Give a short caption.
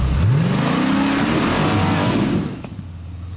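Off-road rock buggy engine revving in repeated bursts, the pitch rising and falling again and again as it works up a rocky ledge.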